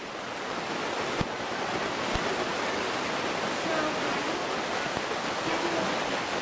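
A steady rushing hiss that swells in over the first second and then holds evenly, with faint voices behind it.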